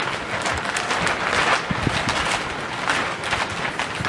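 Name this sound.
plastic sheet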